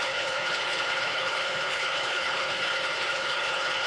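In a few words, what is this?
lathe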